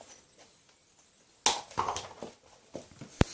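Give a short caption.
Handling noises from an inflated football and its pump on a wooden floor.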